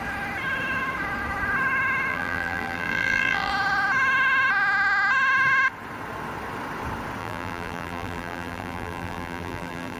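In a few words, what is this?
ambulance siren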